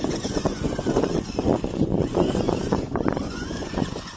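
1/16 scale 4WD rock crawler RC car driving over loose sand and dirt clumps: dense crunching and clatter from the tyres and chassis, with a faint electric motor and gear whine that rises and falls.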